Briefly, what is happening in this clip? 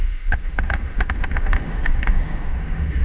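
Downhill mountain bike heard from a helmet camera: tyres rumbling over gravel and dirt trail, wind on the microphone, and frequent sharp knocks and rattles from the bike over roots and rocks.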